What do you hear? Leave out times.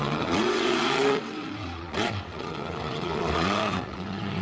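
Monster truck engine revving hard again and again.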